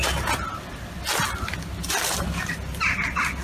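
Footsteps through dry leaf litter and undergrowth, with two sharper steps about a second apart. In the second half a bird gives several short calls.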